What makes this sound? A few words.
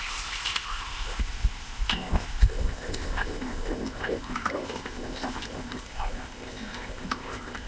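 cooking pot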